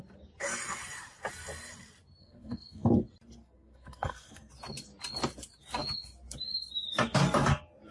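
Small cordless screwdriver runs briefly as it backs out the last cover screw. Then the sheet-metal top cover of a 1976 Technics SU-7700 amplifier is lifted off, with knocks, clicks and faint metal squeaks. There is a loud thump about a third of the way in and a cluster of clanks near the end.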